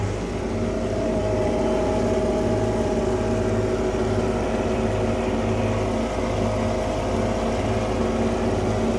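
Motorboat engine running at a steady speed, a constant drone with no change in pitch.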